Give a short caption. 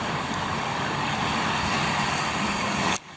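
Road traffic on a slushy street: trucks, vans and cars driving past, with tyre hiss through wet snow.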